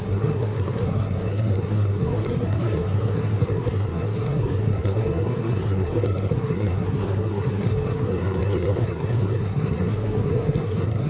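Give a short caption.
Airliner cabin noise on final approach: the steady low rumble of the turbofan engines and rushing air, with a faint steady tone above it.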